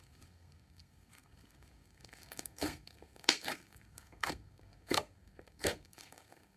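Glossy slime being pressed and stretched by hand, giving a series of sharp pops and crackles as trapped air bursts: quiet at first, then about seven loud pops spaced roughly half a second to a second apart from about two seconds in, with softer crackling near the end.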